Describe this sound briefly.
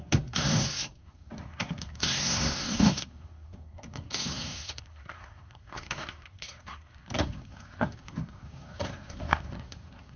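Cordless drill running in several short bursts as it backs drywall screws out through the edge of aluminium RV siding. Short clicks and knocks fall between the bursts.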